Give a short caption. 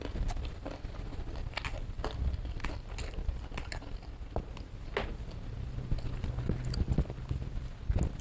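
Close-miked chewing and biting of a mouthful of rice, boiled fern shoots and jengkol curry.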